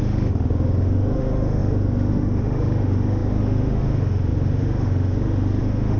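Vehicle engine running steadily at a constant low speed while driving along a rough forest track.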